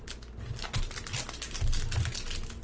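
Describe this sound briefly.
Foil-wrapped trading card pack and its cardboard hobby box being handled and opened.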